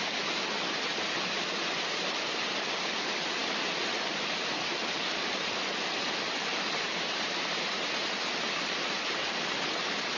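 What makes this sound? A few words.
rain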